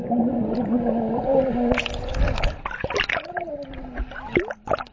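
Underwater sound in a swimming pool: bubbles gurgling and short muffled splashes, with a muffled voice held on a wavering pitch underwater, twice.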